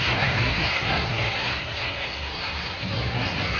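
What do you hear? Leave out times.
Loaded coal hopper cars of a long freight train rolling slowly past: a steady low rumble of wheels on rail under a high, creaking hiss.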